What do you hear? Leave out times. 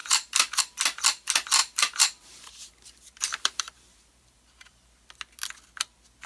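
Sharp clicks and taps from handling a rifle.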